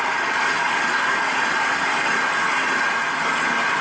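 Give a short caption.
KitchenAid stand mixer running its food-grinder attachment, grinding partly frozen cubed pork and bacon: a steady motor whine with one constant high tone over an even whirr.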